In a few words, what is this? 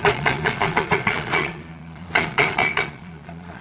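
hydraulic breaker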